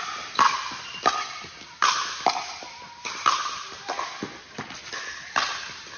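Pickleball rally: a quick series of sharp pocks as paddles strike the hollow plastic ball and it bounces on the court, about a dozen in all, each with a short ring that echoes in a large indoor hall.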